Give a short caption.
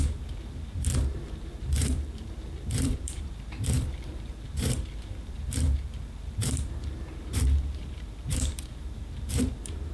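A wooden pencil being twisted in a small handheld plastic pencil sharpener.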